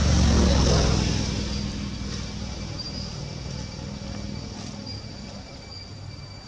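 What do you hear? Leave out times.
A motor vehicle passing by.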